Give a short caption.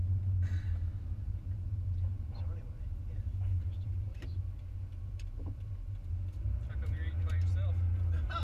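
Low, steady road and engine drone heard inside the cabin of a moving Ford F-150 as it is driven, with quiet conversation over it.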